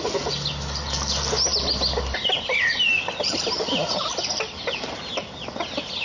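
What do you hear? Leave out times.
A Marans rooster and his hens clucking and giving short calls now and then while they forage in grass.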